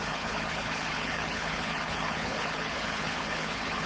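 Large crane's diesel engine running steadily.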